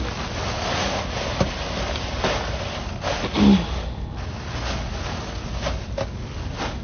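Plastic food-service gloves and a plastic bag rustling and crinkling as seafood is handled, in a run of short uneven crinkles, with a brief low hum about three and a half seconds in.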